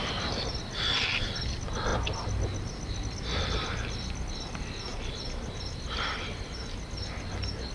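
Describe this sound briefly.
Crickets chirping in a steady, rapid high-pitched pulse, with scattered short, faint sounds over it.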